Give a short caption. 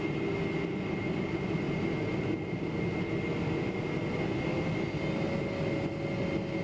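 Cabin noise of a Boeing 777-300ER on approach, heard from a window seat beside its GE90 engine: a loud, steady rush of engine and airflow noise with a thin, steady whine.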